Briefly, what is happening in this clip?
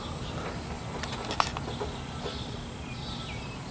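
Canarm 56-inch industrial ceiling fan spinning up on high in reverse.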